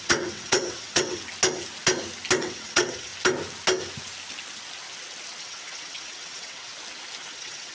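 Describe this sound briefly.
A hammer knocking a stuck steel blade loose from a VST Shakti 130 DI power tiller's rotor.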